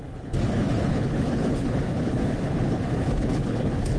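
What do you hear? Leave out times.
Steady road and engine noise inside a vehicle driving through a blizzard.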